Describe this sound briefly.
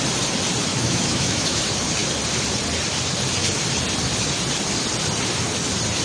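Very heavy rain pouring down steadily: an even, unbroken hiss.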